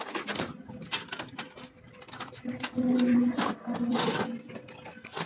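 Steel-pipe table frame and plastic tabletop knocking and scraping as the table is turned over and set upright on gravelly ground: a run of small clicks and knocks, with a louder scraping stretch about three to four and a half seconds in.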